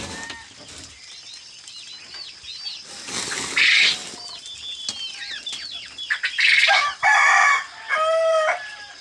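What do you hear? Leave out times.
Caged quail chirping with many small, short calls, broken by repeated loud bursts of fluttering and scuffling in the wire cages.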